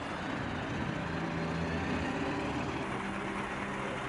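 Military armoured car (GAZ Tigr type) and an army truck driving by, engines running steadily with tyre and road noise.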